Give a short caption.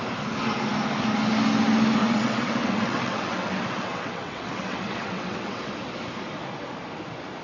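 A vehicle passing on a city street.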